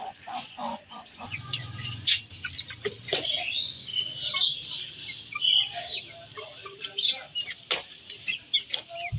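Chickens clucking softly, mixed with scattered short high chirps and a few sharp clicks.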